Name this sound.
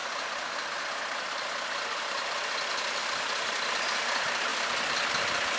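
fire engine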